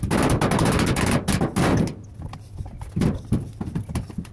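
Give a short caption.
Sheet-steel valley gutter being handled and bent up by hand.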